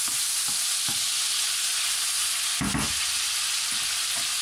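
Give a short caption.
Diced lamb sizzling as it browns in a nonstick frying pan, stirred with a wooden spoon.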